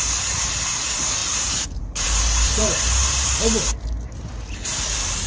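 Aerosol can of EGR and carburettor cleaner spraying into a mass airflow sensor: a loud hiss in three long bursts, broken briefly about one and a half seconds in and for about a second near three and a half seconds in.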